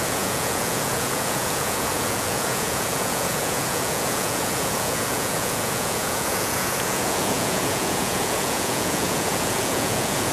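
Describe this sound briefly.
A steady rush of water with no distinct drops or splashes, changing slightly in tone a few times.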